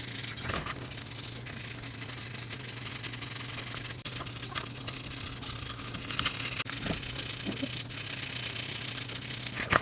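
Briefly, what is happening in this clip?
Small bristle brush scrubbing the metal body and chassis parts of a model ambulance in soapy water, a hissing scrub that comes in stretches with short pauses. There are a few sharp clicks along the way.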